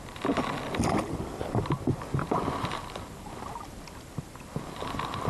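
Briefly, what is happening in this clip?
Irregular knocks, clicks and splashy rustles from a small fishing boat on the water.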